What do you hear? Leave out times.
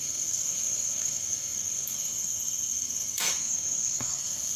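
Recurve bows being shot.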